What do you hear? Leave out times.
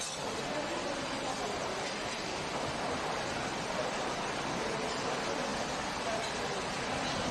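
Indistinct voices of people talking over a steady din, with occasional clinks.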